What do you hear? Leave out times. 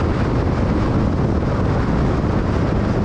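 Steady road and wind noise of a car driving at highway speed, an even low rumble without changes.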